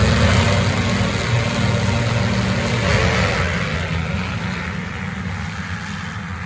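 A full starting gate of motocross bikes running hard together, then launching off the line as one pack; the engine noise fades steadily from about four seconds in as the pack rides away.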